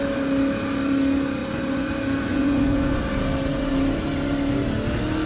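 Electric motor and geartrain of a 1/8 scale Double Eagle RC Land Rover Defender whining steadily as it drives, the pitch rising slightly near the end.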